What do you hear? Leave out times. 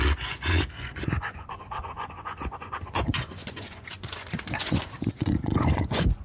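English bulldog breathing noisily, a long run of quick panting breaths.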